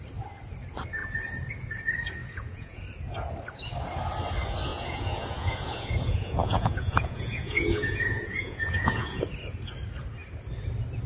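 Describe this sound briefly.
Wild birds chirping: short, repeated chirps and calls come and go over a steady low rumble.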